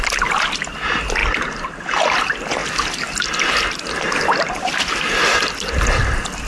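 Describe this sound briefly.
A gloved hand splashing and sloshing in shallow pond-edge water and mud, in irregular strokes.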